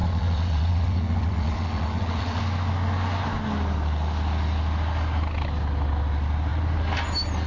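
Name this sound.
diesel engine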